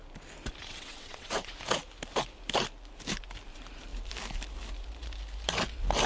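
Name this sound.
knife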